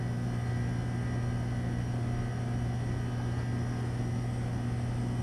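Steady low hum with a fainter higher overtone, unchanging throughout; no distinct events stand out above it.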